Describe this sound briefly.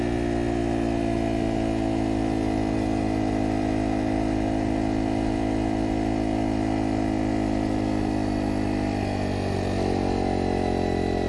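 Honda CRF230F's air-cooled single-cylinder four-stroke engine running under way as the dirt bike is ridden.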